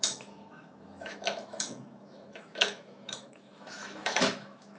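A knife cutting through a sponge cake and knocking against a glass serving dish: a few light, scattered clicks and taps, with the clearest ones near the end.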